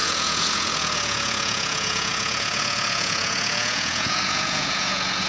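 Massey Ferguson 375 tractor's four-cylinder diesel engine running steadily, heard close by.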